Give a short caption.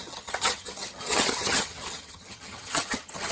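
Packing material rustling and crinkling in irregular bursts as parts are lifted out of a box and unwrapped.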